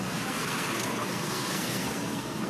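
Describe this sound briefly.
A car driving on an open road, heard from inside the cabin.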